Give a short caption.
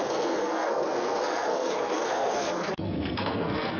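Skateboard wheels rolling over rough asphalt close by, a loud continuous rumble.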